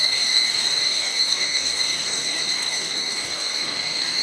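Insects in the trees droning steadily, one constant high-pitched whine over an even background hiss.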